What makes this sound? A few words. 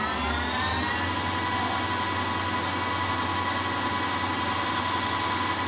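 lathe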